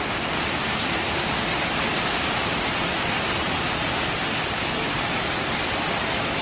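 Steady rain falling, an even hiss with no let-up. A single light click sounds right at the start.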